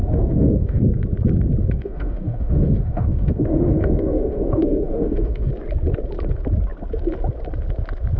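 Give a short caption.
Muffled underwater noise from a submerged camera.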